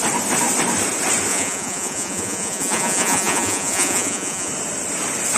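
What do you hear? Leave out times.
Corrugated-cardboard partition assembly machine running at production speed.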